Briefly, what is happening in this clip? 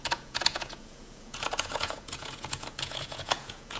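Continuous typing on a Matrix IM+ custom mechanical keyboard fitted with lubed silent Gateron Brown switches, a polycarbonate plate and GMK keycaps: a dense run of short key clicks.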